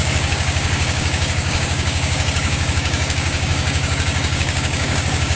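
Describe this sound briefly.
Sawmill band saw running and ripping a long hardwood log lengthwise: a steady machine drone with the hiss of the blade through the wood.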